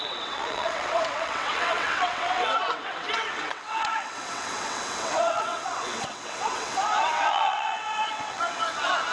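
Footballers' voices shouting and calling out across the pitch during play, several at once and overlapping, over a steady background hiss.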